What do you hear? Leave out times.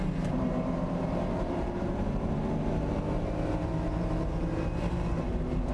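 Porsche 911 SC's air-cooled 3.0-litre flat-six race engine heard from inside the cabin under hard acceleration. The pitch climbs steadily and drops back at each gear change.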